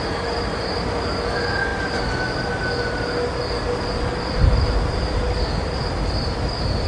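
Insects trilling in a steady, high, pulsing chirp, with a brief low rumble about four and a half seconds in.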